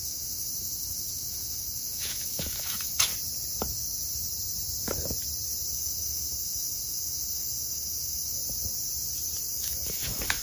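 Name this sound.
cat scratching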